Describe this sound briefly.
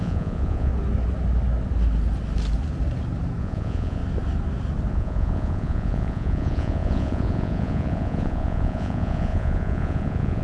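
Outdoor street ambience: a steady low rumble.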